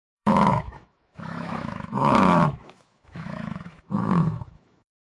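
Bison bellowing: three loud calls, the first short and abrupt, the next two longer and falling in pitch.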